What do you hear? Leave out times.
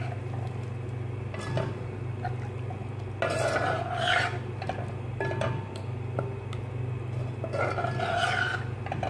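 A spoon stirring and scraping sauce-coated chopped carrots, onion and green pepper around a pan, with light sizzling.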